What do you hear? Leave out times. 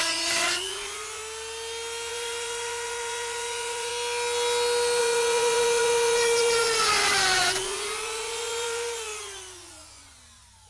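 Dremel rotary tool with a cutoff wheel running at a steady high whine and cutting the centre post off a stove knob.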